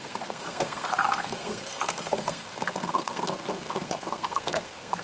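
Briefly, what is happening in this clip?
Irregular clicks, taps and wet handling noises of painting tools: a small paint roller worked in a plastic paint tray and rolled over a cabinet door.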